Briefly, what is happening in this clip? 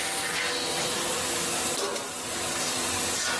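CNC press brake running in a metal shop: a steady machine hum with hiss, broken by a few sharp knocks as the sheet metal is handled at the tool.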